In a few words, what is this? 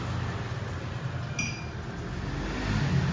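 engine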